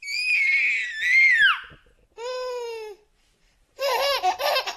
Speech > Solo speech
Baby daughter laughing
my baby daughter laughting at 11 months. Recorded with Tascam H5
laughing, laugh, child, happy, infant